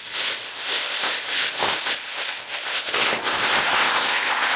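Plastic shower cap crinkling and rustling as it is handled and pulled down over the head, an uneven crackle close to the microphone.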